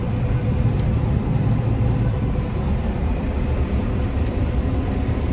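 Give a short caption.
Combine harvester running steadily while harvesting soybeans: a low engine drone with a faint steady whine over it.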